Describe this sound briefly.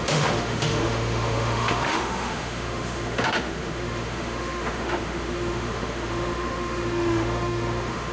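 JCB 3DX backhoe loader's diesel engine running steadily as the backhoe digs soil.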